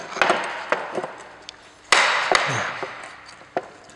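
About six sharp knocks at uneven spacing, the two loudest half a second apart about two seconds in: hammer blows driving the roll pin out of a Daewoo Lanos gearshift selector mechanism.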